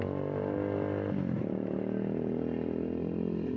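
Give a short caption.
Basketball dribbled and bouncing on an outdoor asphalt court during one-on-one play: many short sharp knocks at an uneven pace.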